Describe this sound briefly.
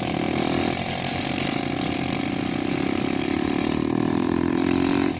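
Small quad bike's engine running as it rides off across sand.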